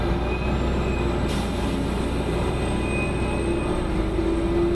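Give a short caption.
Diesel engine and drivetrain of a 1995 New Flyer D40LF transit bus under way, heard on board.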